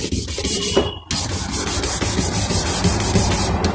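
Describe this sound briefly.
Fingertips rubbing pastel into paper to blend it.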